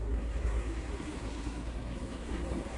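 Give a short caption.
Heavy road traffic: truck engines rumbling steadily.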